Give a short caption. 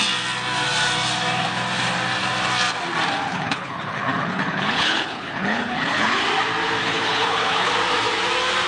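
Drift cars on track, their engines revving up and down over and over as the drivers work the throttle through a slide, over the noise of tyres sliding and smoking on the asphalt.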